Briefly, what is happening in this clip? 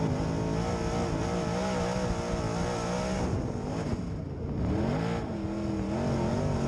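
Dirt Super Late Model race car's V8 engine at racing speed, heard from inside the cockpit.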